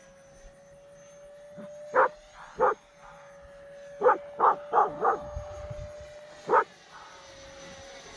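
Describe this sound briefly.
A dog barking at a turtle.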